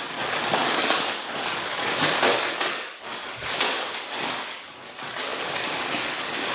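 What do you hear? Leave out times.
Foil snack-chip bags crinkling and rustling as they are handled and lifted out of a cardboard box, with a few louder sharp crackles and knocks.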